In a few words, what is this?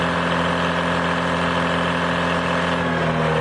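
diesel engine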